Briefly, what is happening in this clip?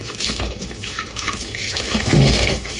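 Kitchen tap running and splashing into a stainless steel sink, with a few knocks of a pot being handled, likely while rice is rinsed in the rice cooker pot.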